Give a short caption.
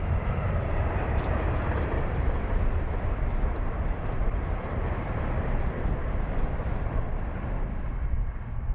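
Great Western Railway Intercity Express Train passing at speed.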